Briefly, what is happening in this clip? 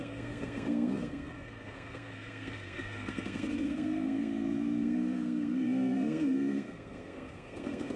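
Two-stroke dirt bike engine being ridden, revving up and down over and over.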